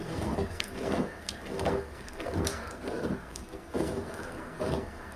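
A wooden spoon stirring lentils in a thin white sauce in a steel pot: repeated soft wet scraping strokes, about two a second.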